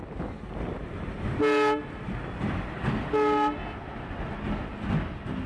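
Two short horn toots about a second and a half apart, each a brief blare with a chord of several tones, over a steady low rumble.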